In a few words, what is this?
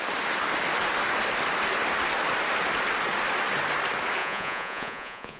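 applause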